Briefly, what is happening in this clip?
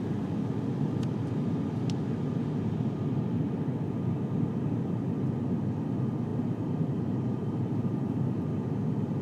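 Steady drone of an ATR 72-500's twin turboprop engines and propellers, heard inside the passenger cabin in flight, with a faint steady whine above the low rumble.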